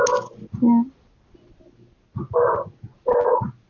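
A small dog barking: a few short, separate barks.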